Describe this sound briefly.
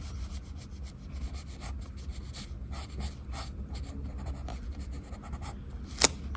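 Pencil scratching on paper in many short, quick strokes.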